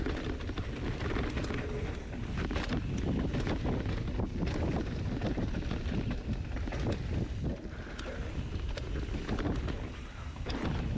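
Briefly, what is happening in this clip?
Mountain bike riding down a dry dirt trail: tyres rolling over dirt, roots and rocks, with the bike rattling in many uneven knocks.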